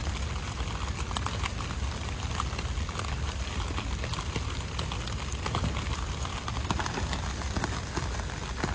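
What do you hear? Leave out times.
Steady rain falling.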